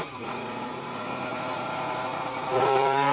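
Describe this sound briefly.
Racing motorcycle engine making a dyno pull.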